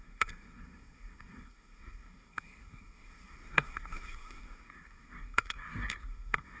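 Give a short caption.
Skis sliding through deep powder snow, a soft steady hiss with scattered sharp clicks and knocks.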